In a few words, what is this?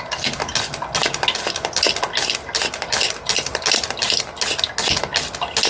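ear irrigation sprayer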